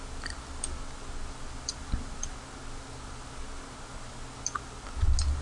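A few faint, scattered computer mouse clicks over a low steady hum.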